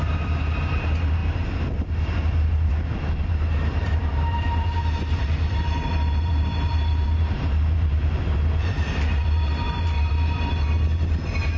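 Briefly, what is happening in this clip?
Diesel locomotives of a loaded coal train rumbling steadily as they approach.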